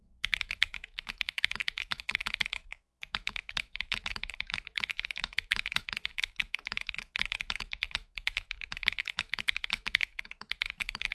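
Typing on an Akko ACR Pro75 V2 mechanical keyboard with Akko Cream Blue V3 tactile switches, a PC plate, stock stabilizers and PBTfans Neon keycaps: a dense, fast run of keystroke clacks. There is a brief pause about two and a half seconds in.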